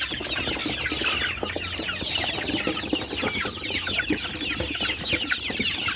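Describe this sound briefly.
Many young ayam kampung (Indonesian native) chickens peeping and chirping together: a dense, unbroken chorus of short, high, overlapping calls.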